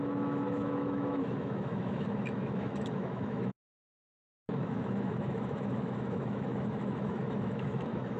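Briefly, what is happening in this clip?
Coloured pencil shading on paper over a steady background hum.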